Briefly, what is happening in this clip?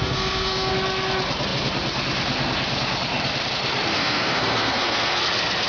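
WDM-3A diesel locomotive.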